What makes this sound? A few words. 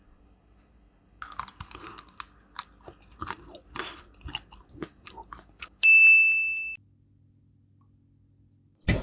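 frying pan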